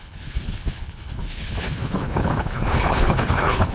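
Wind buffeting the microphone as a low rumble, with the crinkling of a thin plastic produce bag being handled close by, both growing louder in the second half.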